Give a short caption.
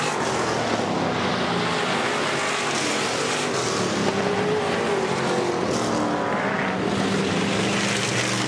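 Engines of several hobby stock race cars running hard together, their pitch rising and falling as the cars lap the track.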